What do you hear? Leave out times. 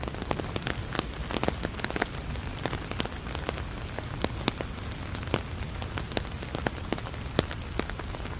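Heavy rain falling steadily, with many close drops ticking sharply.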